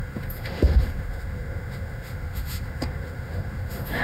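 Near-quiet room tone with one brief, soft low thump about a second in, as a watercolour brush is worked in the paint palette on a wooden table.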